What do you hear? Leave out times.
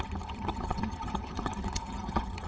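Continuous low rumble and rattle of travel over a stony gravel track.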